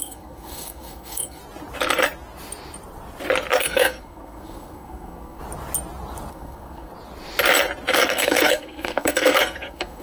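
Small metal screws rattling and clinking against each other in a plastic tub as a hand rummages through them. There are short bouts of rattling about two and four seconds in, and a longer stretch of clinking in the last three seconds.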